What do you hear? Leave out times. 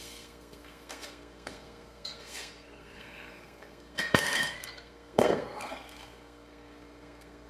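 Kitchen handling sounds.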